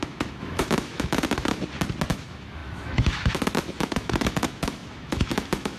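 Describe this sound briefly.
Aerial fireworks bursting overhead: a dense run of sharp cracks and pops.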